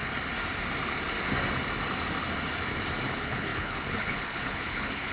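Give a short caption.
Motorcycle engine running steadily while riding in city traffic, mixed with constant road and wind noise.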